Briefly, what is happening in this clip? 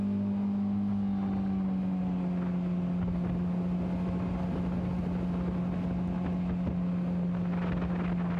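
Mercury outboard jet engine pushing an aluminium jon boat at speed.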